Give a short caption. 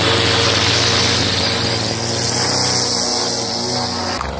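Two-stroke trimmer engine driving an Edgit Pro edger attachment, running at high revs.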